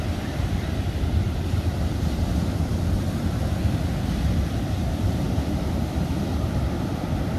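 Wind buffeting the microphone in a steady low rumble, over the wash of ocean surf.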